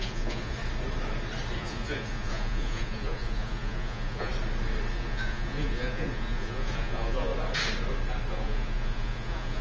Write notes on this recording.
In a restaurant, Air-conditioning noise, Sony PCM D50 + Soundman OKM II